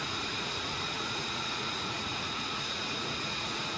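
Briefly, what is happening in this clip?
F-35 fighter's F135 jet engine running with a steady, high-pitched whine over a loud rush of noise.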